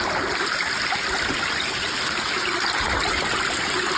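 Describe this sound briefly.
Small mountain stream trickling over rocks beneath a timber footbridge, a steady running-water sound, with a few faint low thuds of footsteps on the wooden beams.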